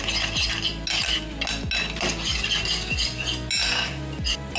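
Metal spoon stirring a marinade in a glass bowl, scraping and clinking against the glass in irregular strokes.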